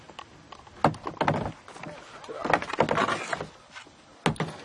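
A run of sharp knocks and rattles from a kayak, with paddle and gear bumping against the hull, a busier burst of clatter in the middle and a few single knocks near the end.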